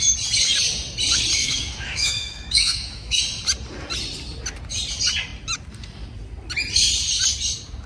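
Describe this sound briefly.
Lovebirds chirping and chattering in quick, high-pitched bouts.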